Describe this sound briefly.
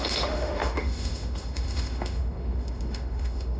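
Chopsticks clicking and tapping against bowls and a metal pan as food is served.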